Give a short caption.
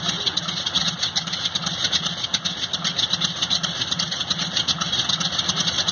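Beech C-45 Expeditor's twin Pratt & Whitney R-985 Wasp Junior nine-cylinder radial engines idling with a steady, rapid beat.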